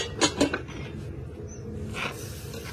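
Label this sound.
dishes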